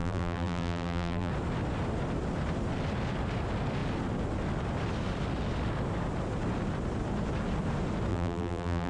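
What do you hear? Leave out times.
Steady wind rush buffeting a helmet-mounted microphone at highway speed on an electric Zero motorcycle, with tyre and road noise beneath and no engine sound.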